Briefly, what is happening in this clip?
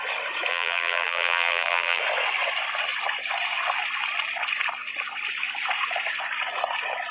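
Dogs splashing through shallow seawater: a continuous run of small, rapid splashes and sloshing.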